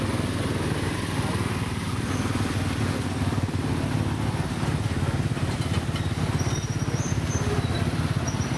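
Motorcycle engine of a motorbike-drawn tuk-tuk running steadily while under way, heard from the passenger carriage, with the rapid low pulsing of the engine and road noise from surrounding motorbike traffic.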